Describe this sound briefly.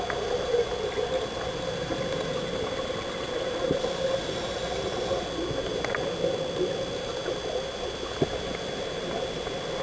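Underwater sound of a scuba diver breathing.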